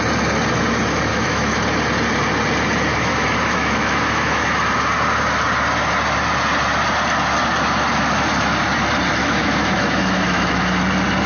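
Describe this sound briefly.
Massey Ferguson MF 260 tractor's turbocharged diesel engine running steadily while it drives a reaper cutting wheat.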